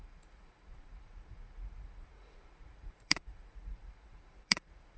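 Computer mouse clicking twice, about a second and a half apart, over a low background rumble.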